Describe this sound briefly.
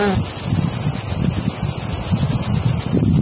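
A continuous high, fast-pulsing insect trill.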